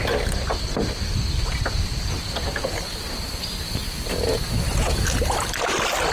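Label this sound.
fish splashing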